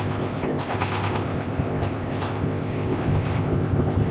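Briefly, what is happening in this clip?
Interior of a ZiU-682G trolleybus under way: the electric traction motor whines.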